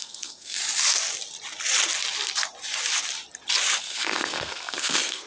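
Footsteps crunching and rustling through forest undergrowth at a walking pace, with grass and low plants brushing against the legs.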